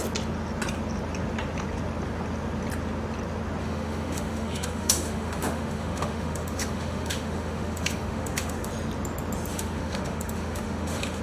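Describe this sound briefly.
Close-miked eating sounds: quiet chewing, with many short clicks of chopsticks and cutlery against dishes scattered through, over a steady low hum.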